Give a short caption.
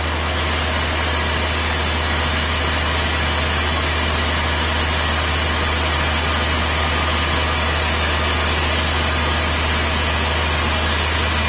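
Ingersoll-Rand T3W drill rig running steadily on its test run: a deep, constant engine drone with an even hiss over it and no change in pace.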